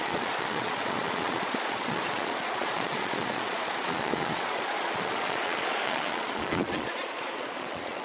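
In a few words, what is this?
river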